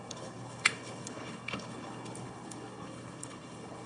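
Fingers pressing and patting a soft dough top crust down onto a filled pie: faint squishing and light scattered taps, one a little louder just under a second in.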